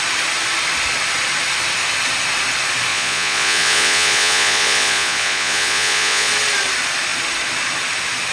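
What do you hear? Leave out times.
Drain-cleaning machine running steadily with a hissing rush. A tone repeatedly rises and falls over it in short swells, in two groups.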